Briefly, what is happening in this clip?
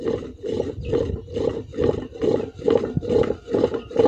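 Homemade pump drill worked by hand in a fast, even rhythm, its flywheel spinning back and forth and the bit grinding into a hardened steel planer blade.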